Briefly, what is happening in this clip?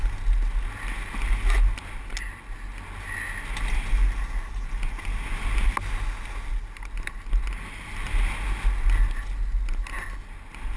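Downhill mountain bike ridden fast over a gravel and dirt trail, heard from a helmet-mounted camera: wind buffeting the microphone over a steady rumble of tyres on loose stones, with several sharp knocks and rattles of the bike over bumps.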